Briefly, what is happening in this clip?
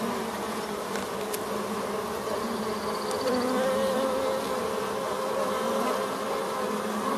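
Steady hum of a honeybee colony, many bees buzzing together on the comb.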